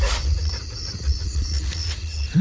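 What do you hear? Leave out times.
Footsteps and rustling through tall grass and brush, with scattered snaps and clicks of stems, over a steady pulsing chirp of insects.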